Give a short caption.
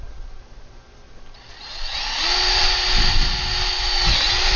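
Cordless drill boring cross holes through 3/4-inch PVC pipe, after a few short handling knocks.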